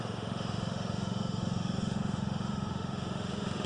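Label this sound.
lawn mower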